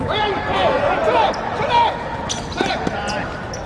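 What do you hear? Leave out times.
Players' voices shouting and calling out during a football match, with the sharp thud of the ball being kicked now and then.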